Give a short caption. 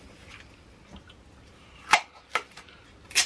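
Duct tape and sandpaper being handled while strips of tape are torn and pressed down to hold waterproof sandpaper around an MDF block.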